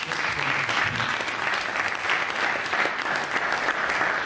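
Audience applauding: many hands clapping at once, starting all together and holding steady.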